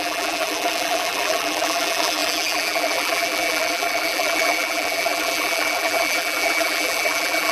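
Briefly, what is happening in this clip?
Small benchtop metal lathe running steadily with a constant whine while a boring tool cuts into a brass fitting.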